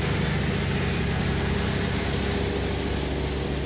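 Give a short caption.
Cub Cadet 982 garden tractor's Onan twin-cylinder engine running steadily while it pulls a Trac Vac leaf vacuum through leaves, its blower rushing.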